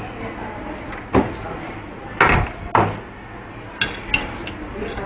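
Several sharp knocks of hard objects against a hard surface. The two loudest come about half a second apart near the middle, followed by a few lighter clicks.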